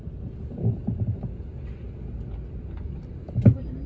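Low, steady engine and road rumble of a moving vehicle, heard from inside through the window glass, with a brief louder sound about three and a half seconds in.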